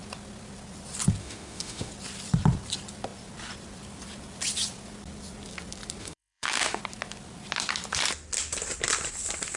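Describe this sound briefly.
Kitchen prep sounds: scattered knife taps on a wooden cutting board as ripe bananas are cut, a busy stretch of rustling, crackly handling noise.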